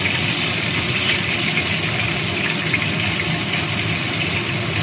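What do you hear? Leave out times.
Whole tilapia sizzling steadily in hot oil in a frying pan, a continuous even hiss.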